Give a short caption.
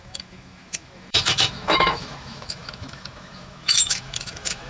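Metal clinks and clanks of a spanner and an electric pump motor's end cover being handled and fitted.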